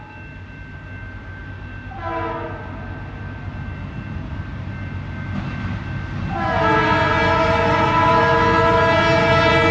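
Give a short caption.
The old multi-note horn of CN 2156, lead locomotive of a freight train, sounding the grade-crossing signal: long, long, short, long, the last blast held longest.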